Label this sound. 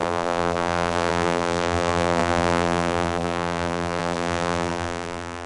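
rushing noise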